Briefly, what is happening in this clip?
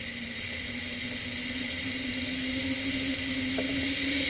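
Airflow rushing past a hang glider's wing-mounted camera in flight: a steady wind noise with a low hum that slowly sinks and rises in pitch as airspeed changes, plus a steadier high whistle.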